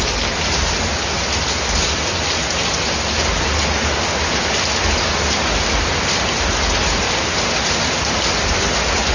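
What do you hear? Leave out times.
Steady rain falling on a clay-tile roof and garden shrubs: an even hiss with a fine patter of individual drops, holding level without any thunder.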